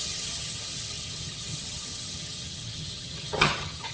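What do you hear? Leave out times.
Butter melting and sizzling in a hot nonstick frying pan, the sizzle building as the pan heats and the butter foams.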